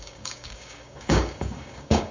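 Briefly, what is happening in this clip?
Kitchen handling noise: light knocks and clicks of items being moved on a counter.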